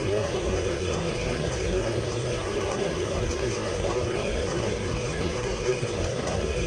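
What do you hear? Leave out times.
Jeanologia Nano denim laser machine running while it engraves a design into jeans: a steady machine hum with one constant tone, and faint irregular ticking on top.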